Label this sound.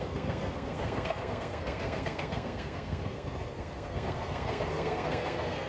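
passenger train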